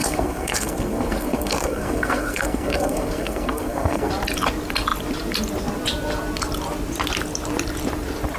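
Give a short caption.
Close-up eating sounds of rice and curry eaten by hand: irregular wet smacking clicks of chewing and of fingers mixing rice on a plate.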